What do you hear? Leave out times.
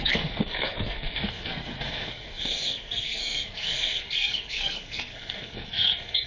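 A red fox pounces on a squirrel in a brush pile.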